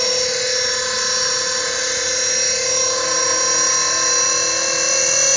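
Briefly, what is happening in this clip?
450-size electric RC model helicopter with a Hughes 300 scale body.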